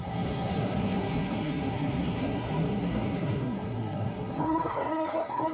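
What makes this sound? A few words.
train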